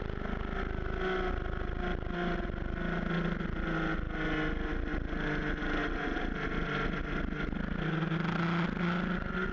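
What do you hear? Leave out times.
Yamaha FJ-09's 847 cc inline-three engine at full track pace, its revs rising and falling several times as the rider accelerates out of corners and shifts or brakes into them, with heavy wind noise on the microphone.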